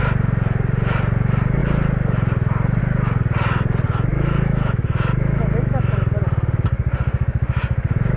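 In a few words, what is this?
motorcycle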